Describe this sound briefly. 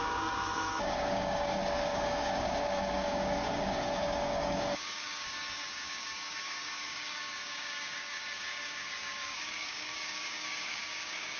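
A small high-speed electric tool motor whining through several short cut-together clips. In the later clips its pitch dips and recovers again and again, as when the tool is pressed against the work.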